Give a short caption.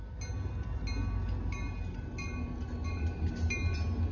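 Freight train at a grade crossing.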